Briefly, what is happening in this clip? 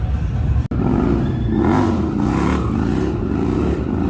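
Motorcycle engines revving and running at changing speeds, the pitch rising and falling.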